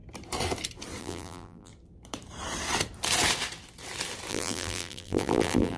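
Plastic shrink wrap being slit with a utility knife and pulled off a cardboard box, crinkling and tearing in irregular bursts, then the cardboard lid being opened with a few sharp clicks and taps near the end.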